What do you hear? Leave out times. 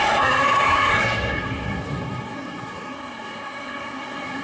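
Fire engine's two-tone siren (German Martinshorn) passing by, alternating between a high and a low note.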